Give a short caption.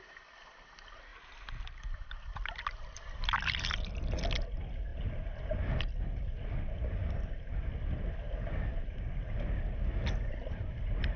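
Swimming-pool water heard by a camera at and below the surface: gurgling and sloshing with scattered sharp clicks and splashes.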